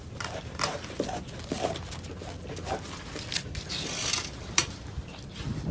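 A black Canadian wolf biting and chewing a raw chunk of pork, with short, irregular bites and crunches and a brief rustle about four seconds in.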